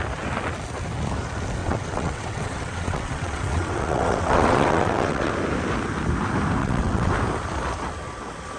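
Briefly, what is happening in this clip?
Street traffic and wind rush heard from a moving motorbike.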